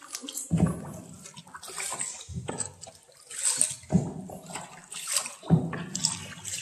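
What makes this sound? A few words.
water splashing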